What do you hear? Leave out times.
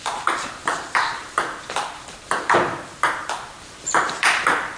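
Table tennis rallies.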